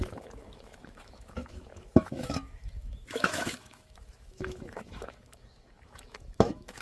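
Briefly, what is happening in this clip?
Freshly boiled bamboo shoots being handled out of a cast-iron cauldron of hot water: irregular splashes, drips and knocks of the shoots against the water and a metal colander.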